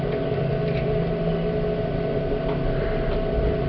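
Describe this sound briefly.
Steady machine hum with a low tone that pulses evenly, from shop machinery at the lathe.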